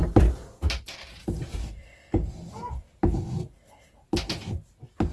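Spatula stirring thick applesauce in a large metal pan: a quick run of knocks and scrapes against the pan at first, then slower single knocks and wet scrapes with pauses between.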